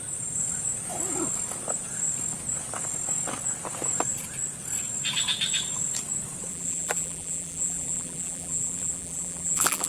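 Steady, high-pitched chorus of forest insects trilling, with scattered small clicks, a short rapid chirping about four and a half to five and a half seconds in, and a sharp knock about nine and a half seconds in.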